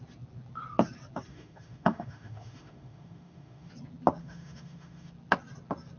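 Chalk writing on a blackboard: a few sharp, scattered taps and strokes of the chalk against the board over a low, steady room hum.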